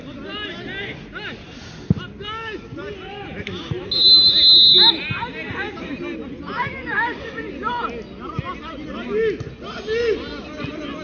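Referee's whistle blown once, about a second long, some four seconds in: a high, slightly warbling blast, the loudest sound. Around it, shouts and chatter of players and spectators at a football match, with a single sharp knock a little before it.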